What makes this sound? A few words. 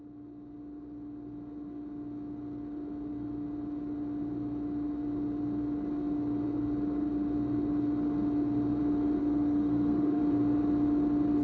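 hum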